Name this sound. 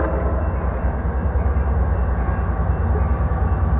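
train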